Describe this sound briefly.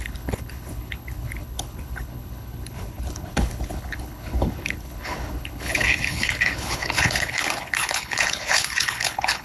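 A cat crunching dry treats (Churu Bits).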